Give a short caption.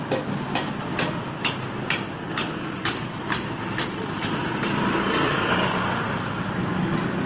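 Small motorcycles passing along a street, their engines swelling and fading several times.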